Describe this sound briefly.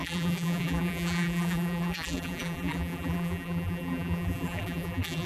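Hand socket wrench turning bolts on a Thermo King engine's cylinder head, giving scattered sharp metal clicks and ticks.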